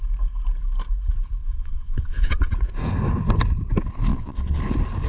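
Wind rumbling on the microphone and water against the hull of a small open boat at sea, with a run of sharp knocks and thumps starting about one and a half seconds in and growing louder and busier toward the end.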